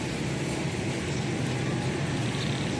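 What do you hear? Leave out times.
Steady background hum of distant road traffic, with no distinct events.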